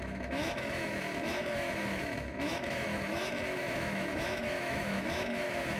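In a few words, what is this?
car exhaust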